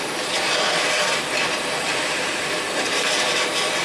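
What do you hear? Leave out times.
Hammer peening the heated pin tips of a #60 roller-chain link.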